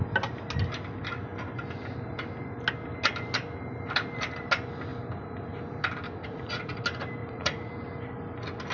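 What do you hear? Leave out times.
Irregular sharp metallic clicks and taps from hands working the outdoor radio unit's alignment bracket on its pole mount, over a steady background hiss with a faint steady tone.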